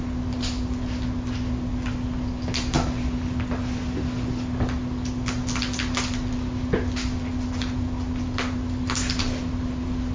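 Peregrine falcon tearing at quail meat with its beak: irregular small clicks, tears and crunches, a little cluster of them about halfway through, over a steady low hum.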